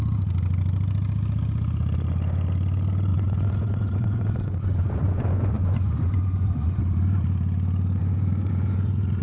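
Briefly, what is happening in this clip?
Honda Steed's V-twin engine running steadily at road speed, with brief dips in the hum a few times.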